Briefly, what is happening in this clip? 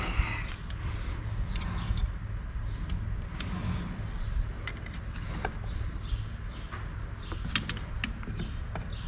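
Scattered metallic clicks and knocks of steel parts being handled and fitted as a saw-tooth ring goes into a loader wagon's pickup slip clutch, over a low steady hum.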